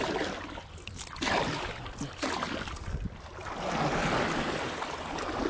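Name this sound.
paddling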